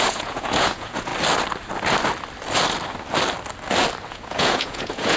Sound effects > Human sounds and actions
Footsteps - PebbleBeach - Tottori Japan - Binaural
Me walking on an pebble beach in Tottori, Japan.
beach, field-recording, binaural, walk, japan